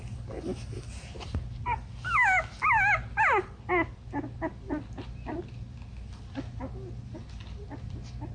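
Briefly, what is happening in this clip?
Litter of two-week-old Vizsla puppies whimpering, squeaking and grunting.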